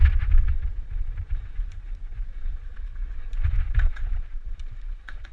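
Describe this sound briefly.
Mountain bike riding fast over a dirt singletrack strewn with dry leaves: a steady low rumble from the ride, with scattered clicks and rattles from the tyres and bike over the rough ground.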